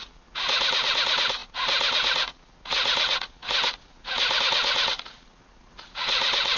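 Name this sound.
airsoft gun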